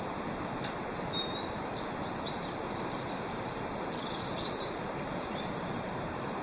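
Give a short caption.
Many small birds chirping and twittering throughout, over a steady even background hiss.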